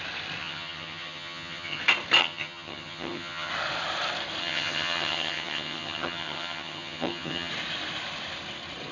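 Chicken masala gravy simmering and sizzling in a nonstick wok, then stirred with a wooden spoon through the thick gravy from about three and a half seconds in. A cluster of sharp knocks comes about two and a half seconds in, and two lighter knocks follow later.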